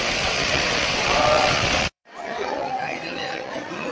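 Crowd of people talking at once, a dense steady din of voices in an enclosed stairway. About halfway through it cuts off abruptly, then resumes as quieter crowd chatter with individual voices standing out.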